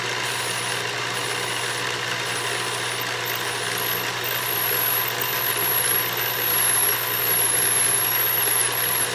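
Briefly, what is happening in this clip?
Benchtop mill-drill running, its twist drill boring into a brass pump casting.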